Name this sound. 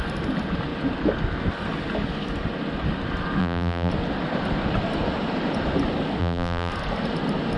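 wind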